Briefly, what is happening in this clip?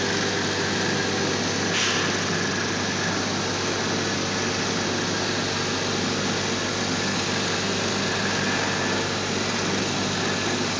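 Single-head concrete floor grinder with an electric motor and diamond plate, running steadily as it grinds paint off a concrete floor. The grinding noise and motor hum stay constant, with a few brief sharp ticks.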